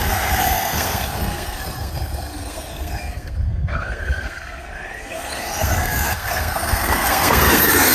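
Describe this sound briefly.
Losi 5ive-T large-scale electric RC truck with a Lehner brushless motor running on a sandy track. The motor whine rises and falls with the throttle over tyre and sand noise and a steady low rumble.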